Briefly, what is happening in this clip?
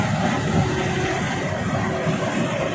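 Kubota DC-93 combine harvester's diesel engine and threshing machinery running steadily while it cuts ripe rice.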